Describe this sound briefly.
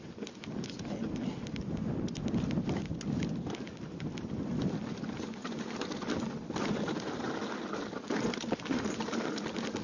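Steel hardtail mountain bike descending a rocky gravel track: tyres crunching over stones, with constant clicks and rattles from the bike and a rushing wind noise on the microphone.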